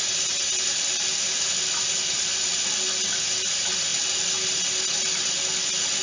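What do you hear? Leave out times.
Kitchen faucet running hot water in a steady stream into a stainless steel sink, splashing around the drain. The hot tap is left open to purge air from the lines after a filter change on a tankless water heater.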